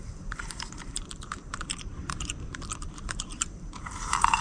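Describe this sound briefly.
Someone eating fried rice: chewing and many small clicks of a spoon on a plate.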